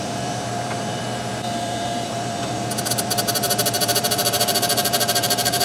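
Tool and cutter grinder's motor running with a steady whine. About two and a half seconds in, the wheel starts grinding the steel parting blade, adding a fast pulsing hiss that grows louder.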